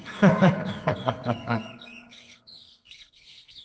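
Small birds chirping in rapid, short, high-pitched chirps, with a voice over them in the first half and only faint chirps after about two seconds in.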